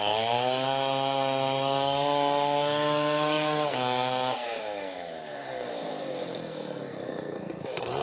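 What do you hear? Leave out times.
Stihl MS 070 two-stroke chainsaw cutting through a kapok log.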